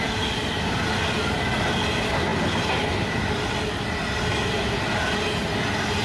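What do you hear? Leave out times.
Coal hopper wagons of a long freight train rolling past: a steady rumble of steel wheels on the rails, with a faint, wavering high-pitched squeal from the wheels on the curve.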